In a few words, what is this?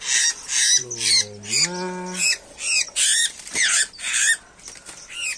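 bulbul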